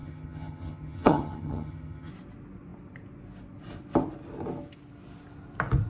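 Serrated knife cutting through a baked chocolate cookie on a wooden cutting board: two sharp knocks as the blade comes down on the board, about three seconds apart, each followed by softer scraping, over a steady low hum.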